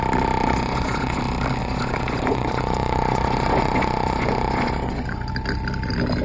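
Homemade thermoacoustic engine running: a steady high tone with a fast buzz from its vibrating diaphragm, with water bubbling where its tube dips into a glass of water. The tone weakens about four and a half seconds in.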